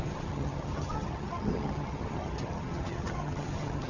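Steady low rumble of room noise with faint, indistinct voices and a few light clicks.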